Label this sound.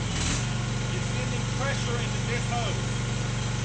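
excavator engine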